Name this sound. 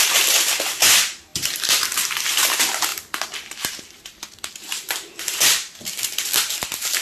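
plastic bag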